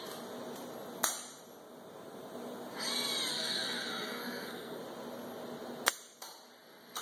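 Motoman MH5L industrial robot arm's servo motors whining as the arm moves, the pitch sliding down as the joints slow. Two sharp clicks from the gripper come through, one about half a second in and one near the end.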